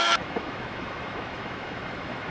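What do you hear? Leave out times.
Table saw cutting through a slab of dried tree stump.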